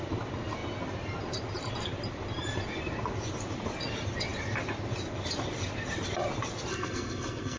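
Wire hand whisk stirring thick eggless cake batter in a plastic bowl: faint soft clicks and wet ticks, with one louder knock about six seconds in. The sound cuts off just before the end.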